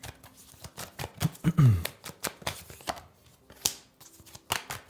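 Tarot cards being shuffled by hand: a run of quick, irregular clicks and snaps as the cards riffle against each other. About two seconds in, a short hum from the man's voice falls in pitch.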